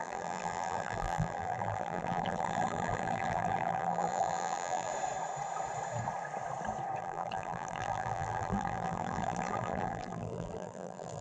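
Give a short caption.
Underwater sound through a dive camera's housing: a steady hiss and hum of the sea.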